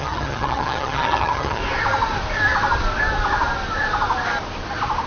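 Chickens clucking in a run of short, repeated calls.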